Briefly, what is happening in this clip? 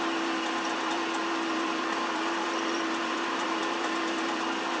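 Metal lathe running steadily while a twist drill in the tailstock feeds into a spinning metal part.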